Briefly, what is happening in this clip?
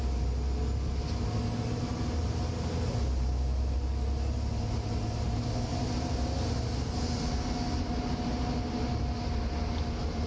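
Volvo B7TL double-decker bus running along, heard from the upper deck: the rumble of its six-cylinder Volvo D7C diesel with the whining 'hoover' of its cooling fan and its ZF automatic gearbox.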